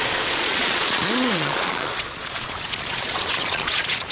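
Small sea waves washing over the shallows of a beach, the wash swelling about a second in, with light splashing of feet wading in the surf. A short rising-and-falling vocal sound comes with the swell.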